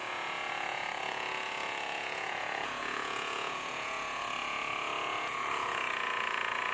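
TIMTAM Power Massager Pro percussion massage gun running at its top speed, 2800 percussions a minute, with the ball tip pressed against a forearm: a steady motor buzz whose pitch wavers slightly.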